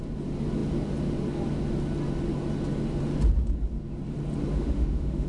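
Steady cabin noise of a Boeing 737-900 taxiing, heard inside the cabin: its CFM56-7B turbofan engines running at taxi idle as a low, even hum. About three seconds in, a brief low rumbling thump rises over it while the higher sounds drop away for a moment.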